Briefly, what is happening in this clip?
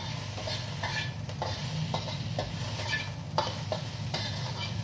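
Sliced onions sizzling in hot oil in a wok.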